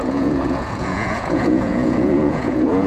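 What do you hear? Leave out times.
Off-road dirt bike engine revving up and down repeatedly, its pitch rising and falling over and over as the throttle is worked.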